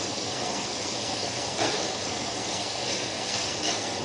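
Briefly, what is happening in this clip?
Steady whir of a kitchen range-hood extractor fan.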